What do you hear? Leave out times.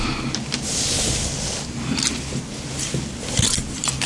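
Close-up handling of hairdressing tools: soft rustling and metallic clinking.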